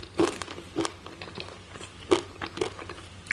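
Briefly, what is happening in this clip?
Close-miked crunching and chewing of crispy sweet potato chips, sharp crackling bites coming in quick runs.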